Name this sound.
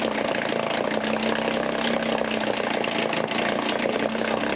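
outboard motor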